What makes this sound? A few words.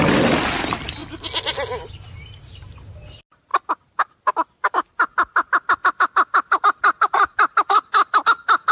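animal call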